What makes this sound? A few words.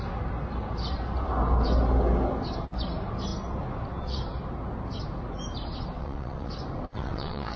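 bird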